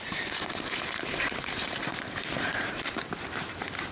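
Folded origami paper units rustling and crinkling as they are handled and tucked into one another, a scattering of short, crisp clicks of paper throughout.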